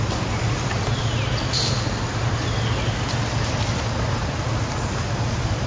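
Outdoor ambience: a steady low hum with scattered faint clicks and rustles, one sharper click just before one and a half seconds in, and two faint high falling squeaks, one about a second in and one about two and a half seconds in.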